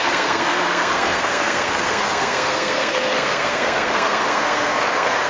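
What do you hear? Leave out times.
Busy city street traffic: buses, minibuses and cars running past in a steady, dense mix of engine and road noise.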